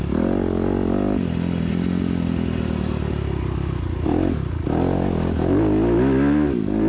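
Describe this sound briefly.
Dirt bike engine on the track, revving up and dropping back again and again as the throttle is opened and shut through jumps and turns.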